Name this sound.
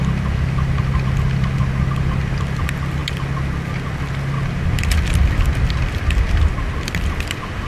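car engine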